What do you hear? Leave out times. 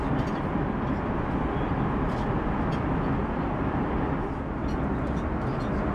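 Steady cabin noise inside an Airbus A340-300 in cruise flight: the even rush of airflow and engines. A few faint light clicks come through it.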